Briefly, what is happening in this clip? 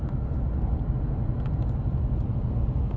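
Steady running noise of an E7-series Shinkansen heard from inside the passenger car.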